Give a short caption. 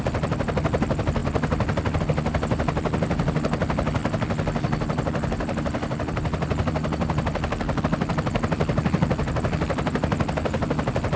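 Small camera drone's electric motors and propellers running steadily: a loud, even, rapidly pulsing buzz.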